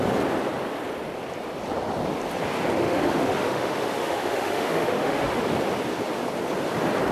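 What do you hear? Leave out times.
Ocean surf: waves breaking and washing ashore in a steady rush of water.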